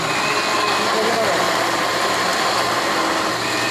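Electric blender running steadily, puréeing boiled tomatillos with fresh garlic and cilantro into green salsa verde. The noise comes on suddenly and holds at an even level.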